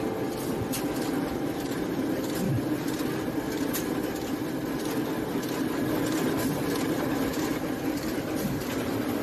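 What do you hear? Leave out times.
Non-woven bag-making machine running: a steady mechanical hum, with occasional sharp clicks and knocks at irregular intervals.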